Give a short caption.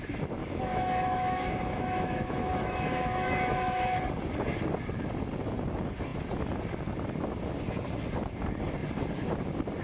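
Passenger train running at high speed, heard from a coach window: a steady rumble of wheels on rail with wind.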